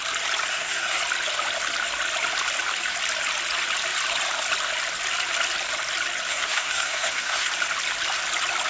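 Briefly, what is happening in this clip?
Flowing water of a stream running steadily and evenly, with no breaks or separate events.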